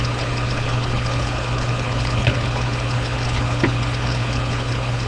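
Steady low hum with faint ticking, and two sharp clicks about two and a half and four seconds in, from computer keys being pressed to switch windows.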